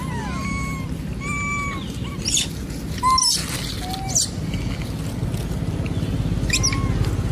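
Long-tailed macaques giving a handful of faint, short arched coo calls, mixed with a few sharper high squeaks; the loudest squeak comes a little under three and a half seconds in.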